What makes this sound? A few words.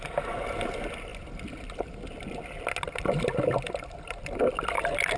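water splash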